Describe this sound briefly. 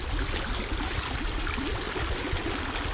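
Shallow rocky stream flowing over stones, an even rushing sound, over a heavy low rumble of wind on the moving camera's microphone.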